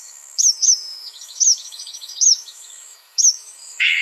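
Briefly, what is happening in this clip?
Northern mockingbird singing: it repeats one note many times in quick succession.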